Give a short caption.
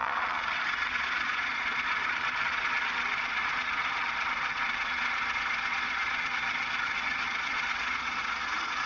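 Sound-equipped HO-scale ScaleTrains ES44 GEVO model playing its diesel prime-mover sound through its small onboard speaker while held in place by drive hold, so the engine sound runs up with the throttle without the model moving.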